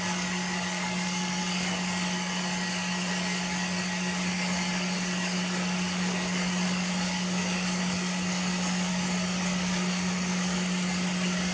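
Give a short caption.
Baker Blue Streak 3650E bandsaw mill running on its 50 HP electric motor while a squared log is fed through the band blade: a loud, steady low hum under broad machine noise.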